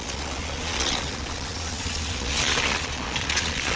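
Steady low rumble of wind on a phone's microphone, with a brief faint rustle a little past halfway.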